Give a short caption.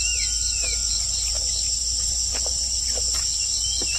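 Steady high-pitched insect chorus in forest.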